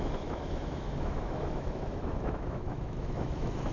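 Motorcycle on the move, heard from a helmet camera: steady wind rush on the microphone over the low hum of the engine.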